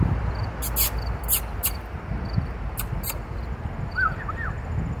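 Evening ambience by the tracks: a steady low rumble under a faint insect tick that repeats about twice a second. A few sharp high chirps come in the first half, and short rising-and-falling bird chirps come near the end.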